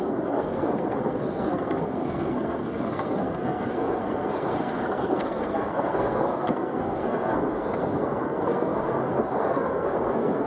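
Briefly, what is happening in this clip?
Steady wind rush over the microphone of a camera riding on a moving bicycle.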